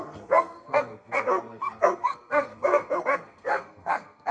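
A dog barking over and over, about three short barks a second.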